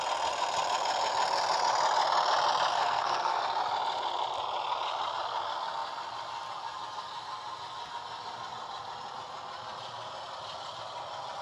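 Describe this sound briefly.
Class 25 diesel engine sound, a recording of its Sulzer engine, played from a model locomotive's DCC sound decoder and small onboard speaker as the model hauls coaches, with the rattle of model wheels on the track.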